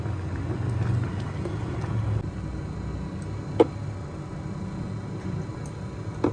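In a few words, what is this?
cooking pot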